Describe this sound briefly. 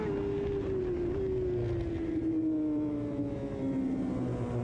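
BMW S1000RR inline-four engine at high revs, heard onboard and mixed with heavy wind rush.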